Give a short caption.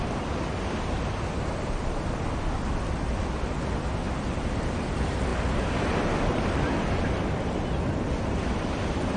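Distant ocean surf washing onto a sandy beach under a light breeze.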